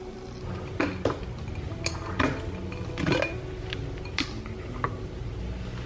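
Kitchen cookware being handled: a handful of sharp clinks and knocks of pots, a glass bowl and a plastic container lid being picked up and set down, with a short rattle in the middle.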